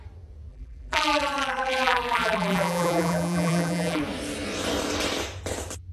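A person farting: one long, loud, horn-like tone that slides steadily down in pitch, then breaks into a hissing rush that cuts off about five and a half seconds in.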